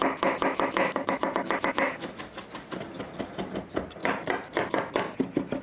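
Chef's knife chopping on a wooden cutting board in quick, even strokes, about six a second: slicing an onion, then mincing it fine.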